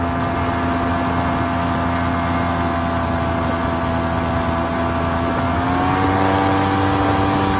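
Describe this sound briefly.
Paramotor engine running steadily in flight.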